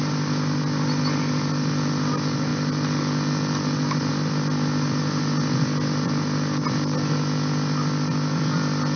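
Steady low electrical hum with tape hiss, the background noise of an old home-video tape recording. It runs unchanged, with no speech or other events over it.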